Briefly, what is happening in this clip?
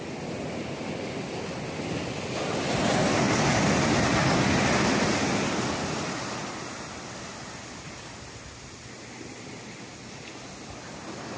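Rough ocean surf breaking and washing up a sandy beach.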